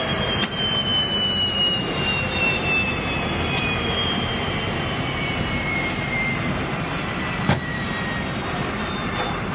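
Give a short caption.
Jet engine noise on a flight line from F-15C Eagle fighters.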